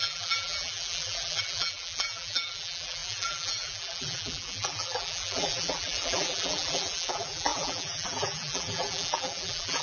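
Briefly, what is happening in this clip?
Chicken frying in oil in a metal wok, a steady sizzle.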